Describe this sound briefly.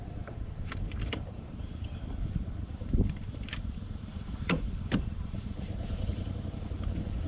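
Scattered sharp clicks and taps.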